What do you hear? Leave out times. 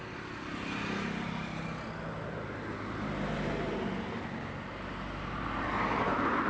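Highway traffic passing close by: cars, vans and trucks going by one after another, each engine and tyre noise swelling and fading.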